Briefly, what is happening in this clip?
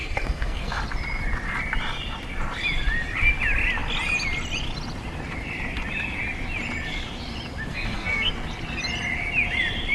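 Many small birds chirping and twittering over a low rumble.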